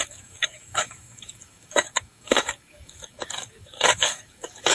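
Kitchen knife chopping onions on a steel plate, the blade striking the metal in short, sharp, irregular clicks, about a dozen over the few seconds.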